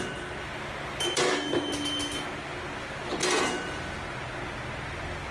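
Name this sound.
metal detector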